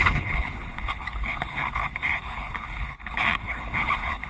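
Honda motocross bike's engine running while being ridden, loudness rising and falling, mixed with wind rushing over the onboard camera's microphone.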